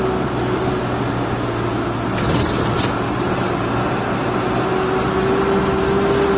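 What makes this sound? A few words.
truck engine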